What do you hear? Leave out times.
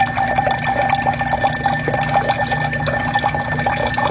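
Tap water pouring in a thin stream into a glass Pyrex measuring cup in a stainless steel sink, the pitch of the splashing rising slowly as the cup fills. A steady hum runs underneath.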